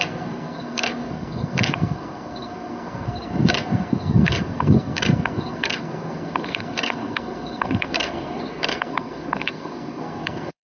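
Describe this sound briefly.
Many sharp, irregular clicks close to the microphone over a faint steady hum from a diesel train running on the line below.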